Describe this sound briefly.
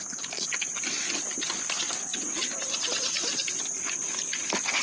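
Three American Guinea Hogs chewing and rooting through vegetable scraps in a feed pan on muddy ground: a scatter of small wet clicks and knocks.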